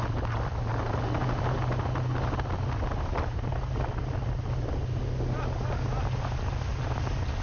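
Small motorboat running steadily under way: the even drone of its motor, with wind buffeting the microphone and water splashing along the hull.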